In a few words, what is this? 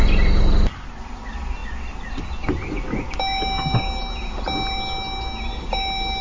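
car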